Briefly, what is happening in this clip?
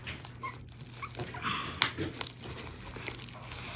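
Parcel packaging being wrestled open.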